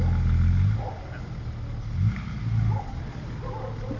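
Range Rover P38 engine revving in two short bursts of throttle as the truck crawls over rocks, a low rumble in the first second and again briefly between two and three seconds in, idling between.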